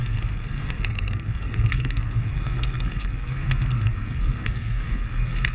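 Long-bladed speed skates stroking over black natural ice: steel blades scraping the ice, with irregular sharp clicks as strokes set down, over a steady low rumble.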